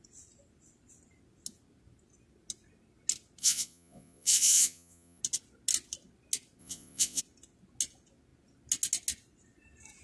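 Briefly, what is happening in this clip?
A hand wire-cutting tool snipping and clicking on the thin wires of a thermostat cable, preparing them for connection. The snips come as a string of sharp, irregular clicks, some in quick runs of three or four, with brief soft rustling of the cable and glove between them.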